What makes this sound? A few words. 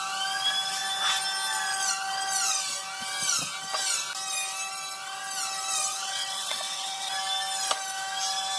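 handsaw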